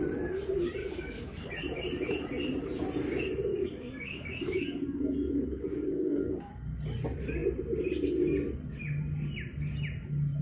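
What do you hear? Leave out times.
Domestic fancy pigeons cooing in a loft, in repeated low phrases.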